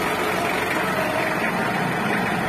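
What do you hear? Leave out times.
Mitsubishi L300 manual transmission making a steady, rough rumbling noise with the engine idling in neutral and the clutch pedal released. The mechanic traces the rumble to damaged, loose damper springs on the clutch disc.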